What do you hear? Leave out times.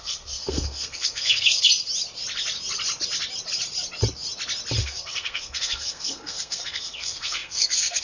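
Starling nestlings begging to be fed.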